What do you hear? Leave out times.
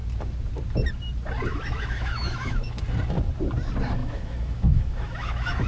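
Fishing reel being wound in spells as an angler pumps a hooked fish up on a boat rod, with a few sharp knocks and a steady low rumble underneath.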